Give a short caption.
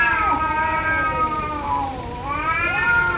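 Two domestic cats caterwauling at each other in a standoff.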